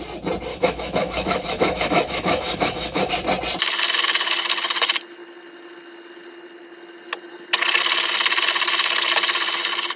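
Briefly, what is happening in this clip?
Jeweller's saw (piercing saw) cutting sterling silver on a bench pin.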